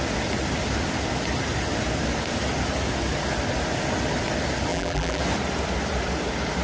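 Steady rushing of a flowing river, with a couple of faint clicks of a small knife cutting food on a board.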